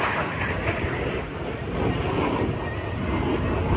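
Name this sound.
aircraft engine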